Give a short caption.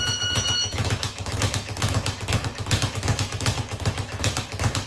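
Speed bag being punched in a fast, continuous rhythm, the bag rattling against the rebound platform.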